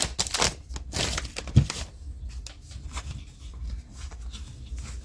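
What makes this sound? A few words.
card pack wrapper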